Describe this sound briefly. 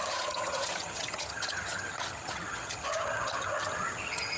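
Jackfruit seeds being mixed by hand with spices in a pot: a busy rattling and scraping clatter of the hard seeds against each other and the pot. After a short break, liquid is poured over the seeds and hand-stirred, with wetter, squelching clatter.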